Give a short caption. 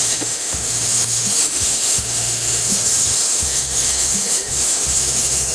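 Vegetables (broccoli, peas, red bell pepper) sizzling in a hot stainless steel pan as a wooden slotted spatula stirs and scrapes them, with a few light clicks of wood against metal.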